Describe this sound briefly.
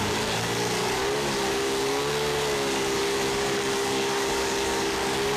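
Open-wheel race car engine idling at close range.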